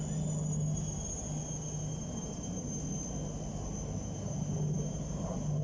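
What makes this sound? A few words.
vehicle engine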